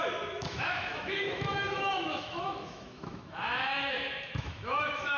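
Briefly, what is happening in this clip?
Several high-pitched young voices calling and shouting over one another throughout, echoing in a large sports hall, mixed with the sharp thuds of a volleyball being hit and bouncing on the floor.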